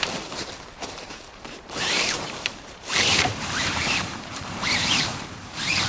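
Nortent Gamme 8 tent fabric rustling as it is pulled and spread out over snow, in a series of short swishes about a second apart.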